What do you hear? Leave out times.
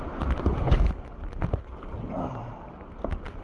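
Rushing whitewater of a river rapid splashing around a kayak, with frequent irregular knocks and slaps of water against the boat.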